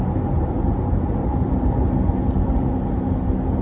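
Steady low rumble of a car on the road, heard from inside the cabin, with a faint steady hum coming in about halfway through.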